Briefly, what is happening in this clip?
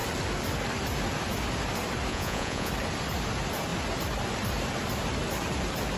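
Steady, unbroken rush of water from a waterfall and the rocky stream below it.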